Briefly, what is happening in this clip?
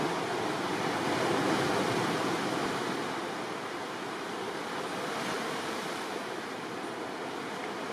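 Caribbean sea waves breaking on rocks and a sandy shore: a steady rush of surf that swells and eases with each set of waves.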